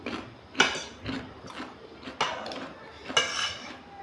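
Metal fork and spoon clinking and scraping against ceramic dinner plates: a string of short clinks, three of them louder than the rest.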